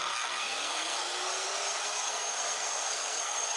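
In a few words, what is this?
circular saw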